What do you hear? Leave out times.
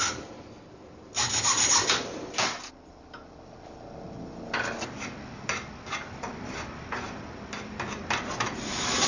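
Hacksaw strokes rasping through a small metal rod clamped in a vise.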